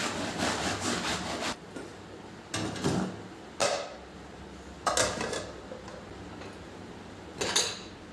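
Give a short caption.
Dishes clinking and knocking as glass bowls, plates and a clay pot are set down one by one into a stainless steel pull-out kitchen drawer basket, a dozen or so separate knocks.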